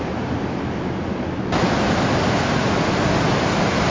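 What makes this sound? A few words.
ocean surf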